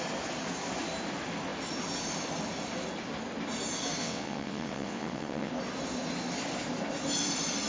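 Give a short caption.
Locomotive-hauled passenger train rolling slowly through station pointwork, its wheels clattering over the rail joints.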